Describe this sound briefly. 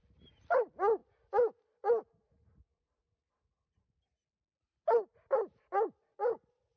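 Young squirrel dog barking treed up a tree trunk.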